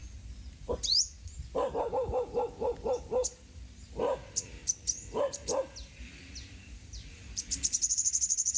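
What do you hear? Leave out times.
Small birds calling.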